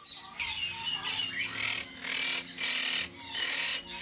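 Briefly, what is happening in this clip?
Monk parakeets screeching continuously: loud, harsh calls repeated in quick succession with only brief breaks, the alarm noise this species makes when someone comes near its cage.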